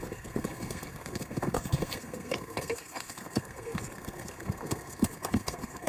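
Irregular light clicks and taps of an LED TV's plastic bezel frame being pried and unclipped by hand along the panel edge, with a sharp double click near the end.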